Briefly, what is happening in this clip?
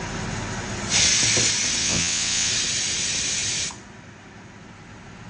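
Steam hissing from pots on the boil on a stovetop: a steady hiss.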